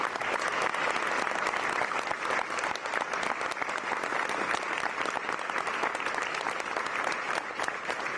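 Audience applauding, a dense, steady clapping that carries on without a break.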